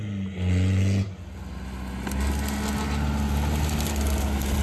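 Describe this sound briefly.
Mitsubishi Shogun Sport's 2.5-litre turbodiesel engine driving off-road through grass and mud, its revs rising and falling.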